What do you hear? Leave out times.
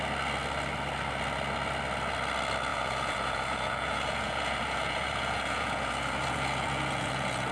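Diesel engine of a small Komatsu crawler excavator running hard while it digs and loads soil, its note and load shifting as the hydraulics work the boom and bucket.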